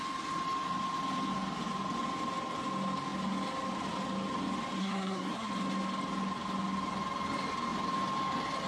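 Small animal-feed pellet mill line running: steady machine noise with a constant high whine over a lower, uneven hum.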